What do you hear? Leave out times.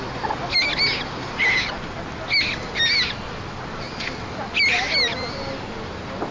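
Common moorhen chicks peeping.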